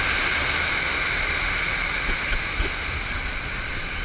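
Artificial waterfall pouring into churning rapids right beside a river-rafting ride's raft: a steady rushing of water that eases slightly toward the end, with a couple of short knocks about two and a half seconds in.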